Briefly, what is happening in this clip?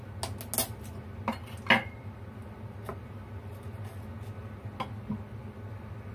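Scattered clinks and knocks of a metal utensil against a hollowed-out pumpkin and the dishes around it, about eight separate strikes.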